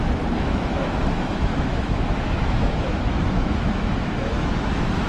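Wind buffeting the microphone over a steady outdoor rush of noise, with no single clear source standing out.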